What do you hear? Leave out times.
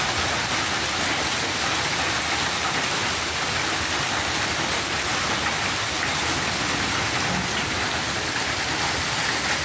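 A hailstorm: hailstones mixed with heavy rain pelting down on a wet road and parked cars, a dense, steady rush of countless small impacts.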